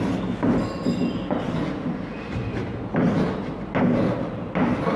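Chalk writing on a blackboard: a series of sharp taps with short scraping strokes between them.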